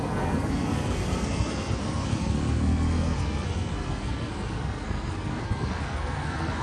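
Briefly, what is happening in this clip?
Street traffic: a city bus's engine rumbles close by amid passing cars and tyre noise.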